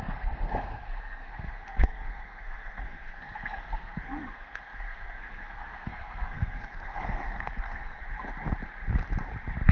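Creek water heard through an underwater camera's housing: a muffled, steady rush and gurgle, with scattered small clicks and knocks. The sharpest knocks come about one and a half seconds in and near the end.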